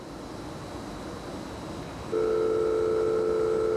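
A faint outdoor background hum, then about two and a half seconds in a loud, steady, unbroken telephone dial tone starts as a call is being placed.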